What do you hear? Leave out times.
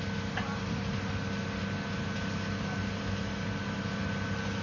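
Caterpillar hydraulic excavator's diesel engine running at a steady, even hum as it holds a steel trench shield on its sling.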